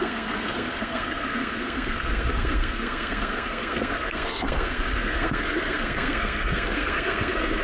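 Small rocky stream flowing, a steady rushing hiss, with a short sharp click about four and a half seconds in.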